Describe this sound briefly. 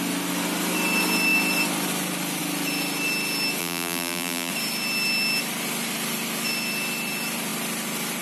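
A generator engine running steadily.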